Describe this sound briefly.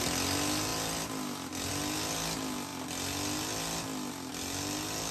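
Pull-started single-cylinder small engine, converted to run on hydrogen and here fed an engine-oil and petrol mix, catching after a few pulls and running steadily. Later its speed rises and falls unevenly.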